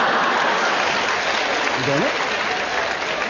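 Live audience applauding, a steady, dense clapping that holds at an even level; a short voice cuts in briefly about two seconds in.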